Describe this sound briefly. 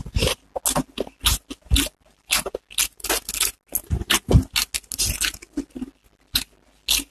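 Close-up chewing of a mouthful of rice and fried onion pakora.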